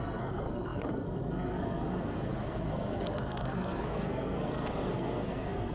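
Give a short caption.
Helicopter coming in to land.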